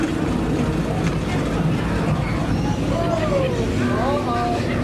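A steady low rumble, with a few voices rising and falling about halfway through.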